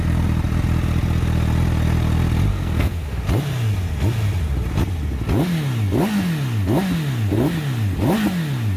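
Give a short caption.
Honda CBR1000RR's inline-four engine breathing through a Moriwaki slip-on muffler. It idles steadily.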